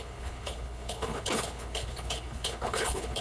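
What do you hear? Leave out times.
Scattered small clicks, taps and rustles of hand work on an evaporator fan-motor mount with its screws and hardware, over a steady low hum.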